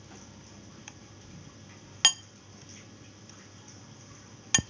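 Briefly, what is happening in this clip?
Metal spoon tapping and clinking against a ceramic plate as it rolls cookie balls through powdered milk: a few light taps.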